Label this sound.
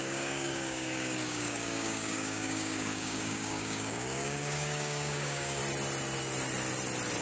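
tamping machine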